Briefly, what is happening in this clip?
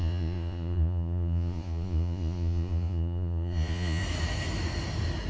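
A woman breathing deeply while exercising, three long breaths one after another, over a steady low hum.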